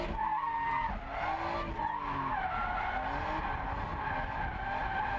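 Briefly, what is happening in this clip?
Nissan Skyline R32 GTS-4 drift car heard from inside the cabin, its engine revving up and falling back repeatedly with sharp drops between pulls.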